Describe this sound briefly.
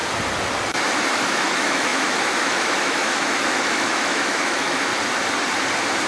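Torrential rain falling in a steady hiss, with gusts of wind buffeting the microphone now and then.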